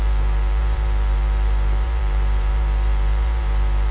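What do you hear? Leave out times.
Steady low electrical hum with a faint buzz of many steady overtones above it, unchanging throughout.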